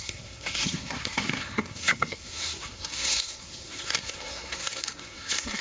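Crinkling rustle of woven plastic fruit bags and brushing foliage, in irregular crackly bursts over a steady low rumble.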